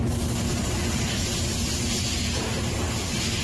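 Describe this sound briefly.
Doosan DB130CX CNC horizontal boring mill turning its rotary table: a steady hiss over a low machine hum.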